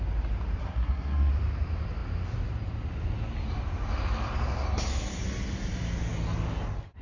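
City street traffic with a steady low rumble of passing vehicles. About four and a half seconds in, a loud hiss lasts about two seconds, and the sound drops out for an instant near the end.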